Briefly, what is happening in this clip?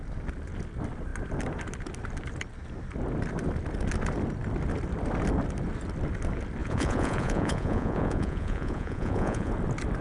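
Mountain bike running fast down a rough singletrack trail: continuous rattling and sharp knocks from the bike and camera mount over stones and roots, with tyre noise and wind on the microphone.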